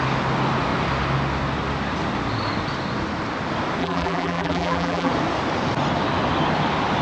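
Steady road traffic noise, with a low engine hum in the first few seconds.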